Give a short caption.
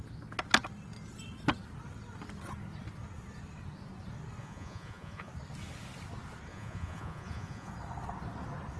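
Kitchen knife clicking and scraping as a ripe mango is peeled and sliced, with sharp knocks of the blade.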